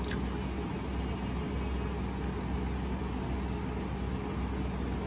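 Steady low background hum with a hiss, even and unchanging throughout.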